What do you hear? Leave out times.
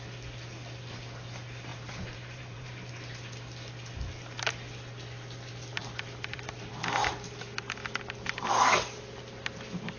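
A sick Miniature Pinscher making short, noisy choking gasps, about ten at irregular intervals.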